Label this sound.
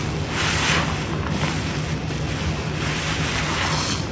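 water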